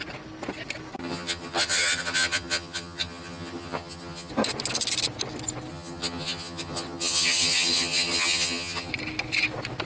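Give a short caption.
Hand tools and metal fittings clinking and clicking as hoses, clips and bolts in an engine bay are worked loose by hand, including an open-end wrench on a bolt. The sharp clicks are scattered.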